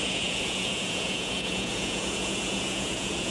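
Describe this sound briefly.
A standing locomotive running steadily: a constant engine noise with a high whine held over it.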